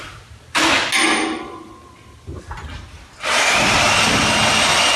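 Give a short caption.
Construction work on sprinkler pipe: a few sharp clanks that ring briefly.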